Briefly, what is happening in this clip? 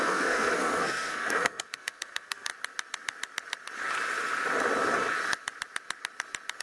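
A forge blowing as the steel reheats: a steady rushing roar that drops away several times. The quieter stretches carry runs of rapid clicking.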